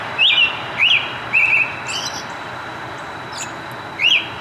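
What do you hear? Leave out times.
American robin singing: short whistled phrases that bend up and down, strung in groups of three to five.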